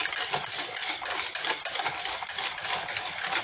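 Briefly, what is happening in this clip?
Wire whisk stirring thick chocolate pastry cream in a stainless steel saucepan: fast, continuous scraping and clinking of the wires against the pan as the chocolate is mixed in to melt in the hot cream.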